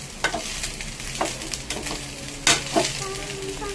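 Metal spoon stirring fried rice in an aluminium kadai over the flame, with a soft frying hiss underneath. The spoon knocks against the pan a few times, the sharpest clack about two and a half seconds in.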